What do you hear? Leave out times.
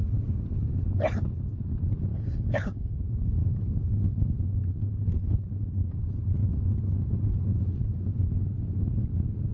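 Light car driving, heard from inside the cabin: a steady low rumble of engine and road noise.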